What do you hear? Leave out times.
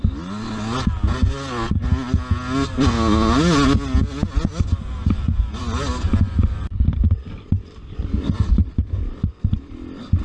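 Dirt bike engine revving up and down over a rough woods trail.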